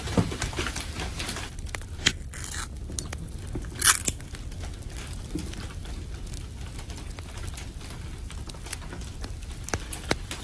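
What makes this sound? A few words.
crackling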